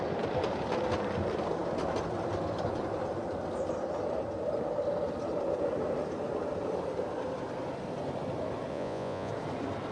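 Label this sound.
model train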